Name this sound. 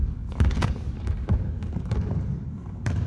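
basketball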